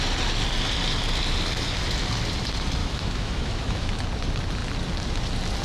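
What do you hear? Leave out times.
Rain and a wet city street.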